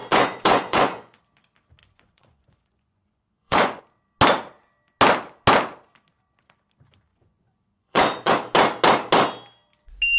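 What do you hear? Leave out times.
Glock pistol shots echoing in an indoor concrete range, fired in fast strings of about five to eight shots with a few single shots between.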